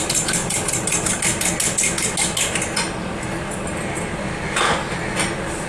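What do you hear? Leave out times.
A fork beating a raw egg in a ceramic plate.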